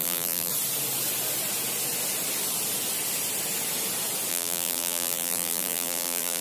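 Steady, loud rushing and splashing of floodwater churned up by a passenger train's wheels as the train runs through water covering the tracks.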